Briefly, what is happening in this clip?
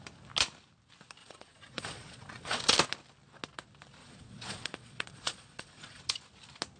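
Dry grass, leaves and sticks rustling, crunching and snapping in irregular sharp crackles as they are pulled up by hand and pushed into a smoking pile to build a fire.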